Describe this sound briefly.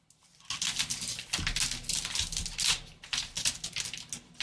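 Sealed foil trading-card pack being torn open and crinkled by hand.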